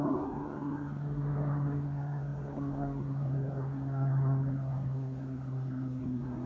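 Cessna 310's twin six-cylinder piston engines and propellers droning steadily overhead, a low hum with a fainter, higher tone above it.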